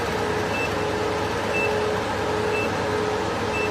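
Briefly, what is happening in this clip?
Diode laser machine beeping.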